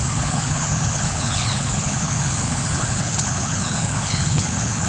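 Steady outdoor background noise: a low rumble under a constant high-pitched hiss, with a few short, high, falling chirps and a couple of faint clicks.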